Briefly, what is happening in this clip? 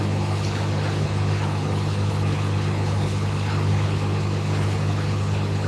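Aquarium pump running with a steady, unchanging mechanical hum.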